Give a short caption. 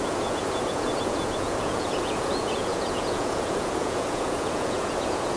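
Steady outdoor background hiss.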